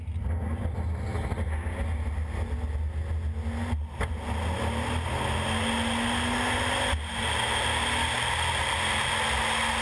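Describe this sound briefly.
Turbocharged Chevrolet Camaro engine rumbling at idle and creeping forward at low throttle.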